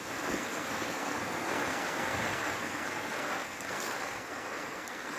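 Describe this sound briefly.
Heavy thunderstorm rain pouring steadily, with thunder rumbling in the low end that swells and eases.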